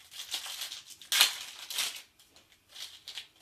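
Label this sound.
card pack wrapper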